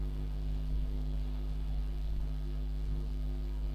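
Steady electrical mains hum with a stack of overtones, under a light hiss, continuing unchanged.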